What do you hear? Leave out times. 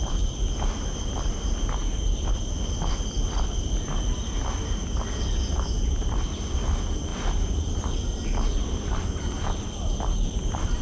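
Steady high-pitched drone of insects.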